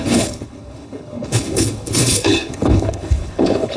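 Scattered knocks, clatters and rustles of a cardboard toy package being handled while it is worked open, with a short quiet gap about half a second in.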